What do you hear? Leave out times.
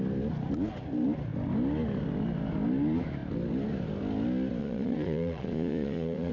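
Motorcycle engine revving up and down while riding.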